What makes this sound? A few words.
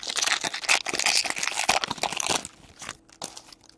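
card pack wrapper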